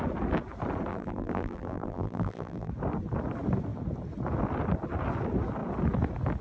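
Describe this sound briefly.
Geyser erupting.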